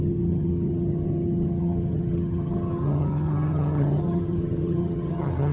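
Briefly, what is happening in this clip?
Off-road side-by-side engine revving up and down over and over.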